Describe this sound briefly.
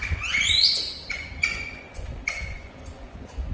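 A baby macaque calling over and over: short high-pitched chirps and squeals.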